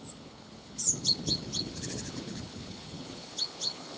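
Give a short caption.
Steady wind rushing through grass and trees.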